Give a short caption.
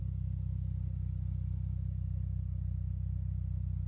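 2016 Subaru WRX's turbocharged 2.0-litre flat-four idling steadily through a freshly installed Invidia N1 3-inch cat-back exhaust. The car is running for the first time since the install, for a leak check. The idle is low and even.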